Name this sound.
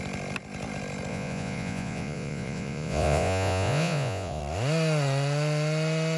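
chainsaw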